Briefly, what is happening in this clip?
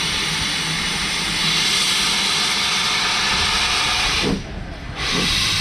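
LMS Ivatt Class 2 2-6-2 tank locomotive venting steam through open cylinder drain cocks.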